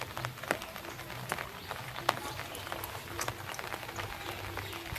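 Outdoor ambience beside a flooded paddy: many faint, irregular clicks and ticks over a steady low hum.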